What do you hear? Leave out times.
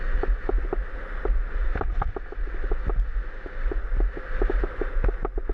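Wind rumbling on a helmet camera's microphone as a bicycle rides a bumpy dirt trail, with frequent small rattles and knocks from the bike and camera mount jolting over the bumps.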